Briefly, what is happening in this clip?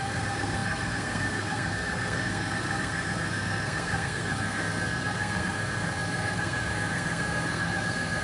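Haas VF-3 vertical machining center milling a metal block: the spinning cutter gives a steady high-pitched squeal with a low hum beneath it.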